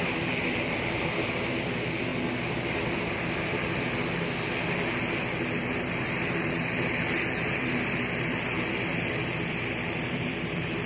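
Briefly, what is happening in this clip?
Airbus A320 airliner's jet engines running steadily while it taxis, a continuous loud hiss and whine over a steady low hum.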